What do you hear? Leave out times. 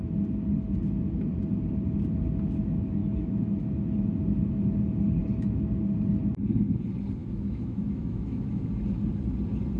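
Cabin noise inside a Boeing 777-300ER taxiing: the steady low rumble and hum of its GE90 engines at low power, with a droning tone underneath.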